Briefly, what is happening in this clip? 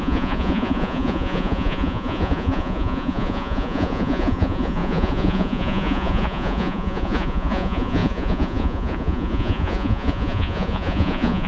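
Wind buffeting the microphone of a moving bicycle, mixed with tyres rolling on the trail and many small clicks and rattles.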